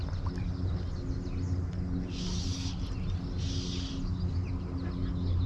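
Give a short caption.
Outdoor riverside ambience.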